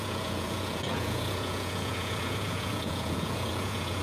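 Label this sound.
backhoe loader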